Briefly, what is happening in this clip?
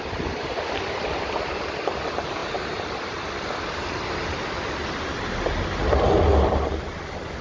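Steady rush of water pouring from inlet pipes into concrete trout-farm raceways. Wind buffets the microphone now and then.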